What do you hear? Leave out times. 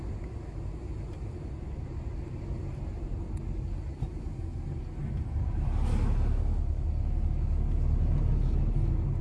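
Car driving, heard from inside the cabin.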